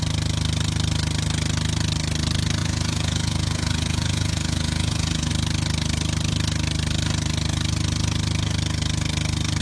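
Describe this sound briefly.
Tow boat's engine running steadily at speed, under a constant hiss of wind and rushing wake water.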